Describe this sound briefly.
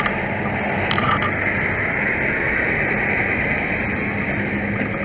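Steady rushing noise with a low hum.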